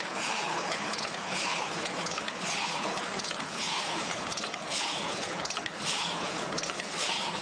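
YH-005D automatic terminal crimping machine running, cycling steadily with a repeating hiss-and-click stroke a little faster than once a second as it crimps terminals onto the wire ends.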